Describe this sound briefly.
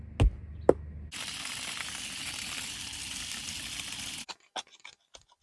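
Two sharp knocks of rocks being set against each other over a low steady rumble.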